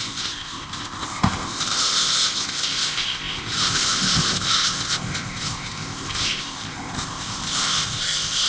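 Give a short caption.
Skis sliding and scraping over hard-packed, icy snow, a steady hiss that swells and eases in waves as the skier turns.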